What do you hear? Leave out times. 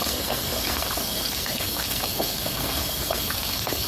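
Beef curry bubbling at a boil in a metal pot while a wooden spoon stirs through it, with a couple of sharp knocks of the spoon.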